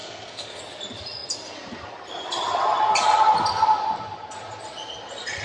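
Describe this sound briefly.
Basketballs bouncing on a hardwood gym floor, with brief sneaker squeaks and voices echoing in a large hall.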